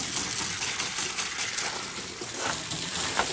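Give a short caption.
Garden hose spraying water onto a car's painted bonnet and side panels, a steady hiss with water splashing and running off the paint.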